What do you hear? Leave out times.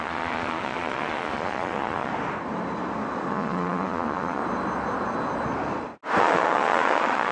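Outdoor road traffic noise: a steady rush of passing vehicles.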